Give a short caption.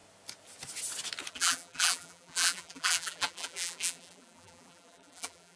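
Cardstock rustling and rubbing as hands handle and press paper pieces onto a folded card box template.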